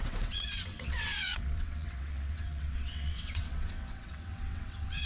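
Blue jay giving three loud, harsh calls that fall in pitch: one about half a second in, one just before one and a half seconds in, and one near the end. A steady low rumble runs underneath.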